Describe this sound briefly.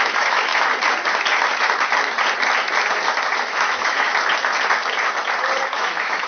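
A roomful of wedding guests applauding the newly married couple.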